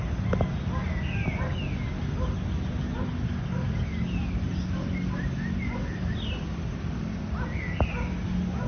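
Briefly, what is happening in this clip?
Outdoor dusk ambience: many small birds chirping, with short rising and falling calls scattered throughout. Beneath them run a steady high-pitched insect drone and a low background rumble.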